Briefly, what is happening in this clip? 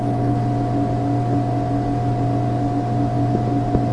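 A steady machine hum with several constant tones, holding at one level throughout.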